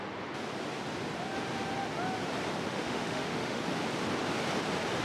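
River rapids rushing: a steady, dense wash of churning whitewater that swells a little over the first few seconds.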